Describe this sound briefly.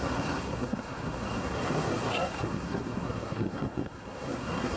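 Motorcycle riding along a road: steady engine running mixed with wind and road noise.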